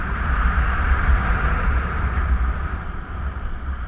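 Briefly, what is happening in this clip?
Wind rushing over the microphone of a camera carried by a paraglider in flight.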